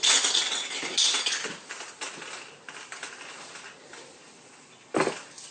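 Aerosol spray-paint can being shaken, its mixing ball rattling and clicking; the rattling is dense at first and then thins out and fades. A single sharper knock comes near the end.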